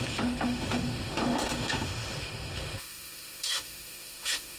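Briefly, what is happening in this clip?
Soft handling sounds of raw meat slices being laid by hand into a cast-iron pan of cabbage and mushrooms, with a few light clicks.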